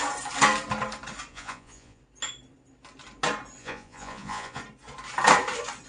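Silicone pastry brush scraping and dabbing grease inside a black nonstick metal cake pan, with light clatters and knocks of the pan as it is handled, the loudest about five seconds in.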